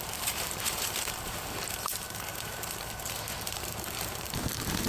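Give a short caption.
Small fire of birch bark and thin twigs catching from a smouldering tinder bundle.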